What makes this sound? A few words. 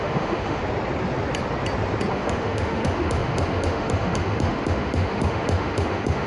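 clinking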